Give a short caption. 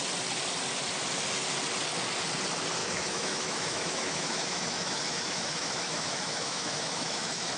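Water pouring from pipe outlets and splashing steadily into a koi pond, churning the surface into bubbles that oxygenate the water.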